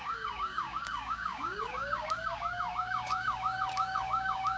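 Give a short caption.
Emergency-vehicle sirens sounding together.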